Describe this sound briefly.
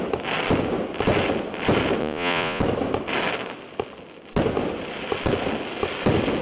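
A 1-inch, 49-shot consumer fireworks cake firing: a rapid series of shots launching and bursting in the air.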